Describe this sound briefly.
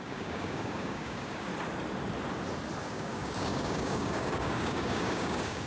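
Atlantic Ocean surf breaking and washing up a sandy beach, a rushing noise that swells and eases wave by wave.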